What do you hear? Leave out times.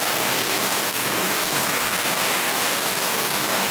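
A small garden stream running and splashing over rocks in a low cascade: a steady rush of water that stays even throughout.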